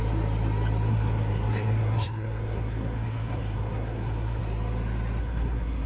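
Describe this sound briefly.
Bulldozer's diesel engine running steadily with a low, even drone.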